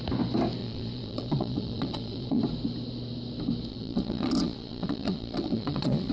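Plastic clicks and knocks as parts and the black plastic cover are fitted back onto a Canon imageRUNNER C6055 paper-deck pickup assembly. The loudest knock comes a bit over five and a half seconds in, over a steady low hum.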